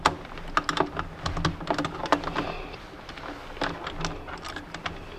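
Hand ratchet clicking in short, irregular runs as bolts on a car's air-intake adapter are tightened.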